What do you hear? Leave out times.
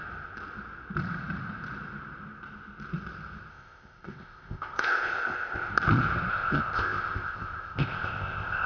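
Squash ball struck by racquets and smacking off the court walls and floor during a rally.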